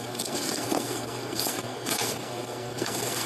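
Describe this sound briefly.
Handling noise from a nylon camera bag and a mug being moved inside it: scattered clicks and knocks, with two busier spells of rustling and clatter, over a steady low hum.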